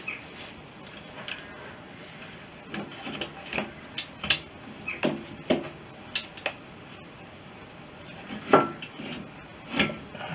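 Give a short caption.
Cast-iron cylinder barrel of a BSA B31 single being rocked and eased up its studs by hand: irregular metal clinks and knocks.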